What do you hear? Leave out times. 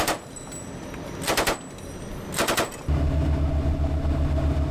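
Boat-mounted machine gun firing.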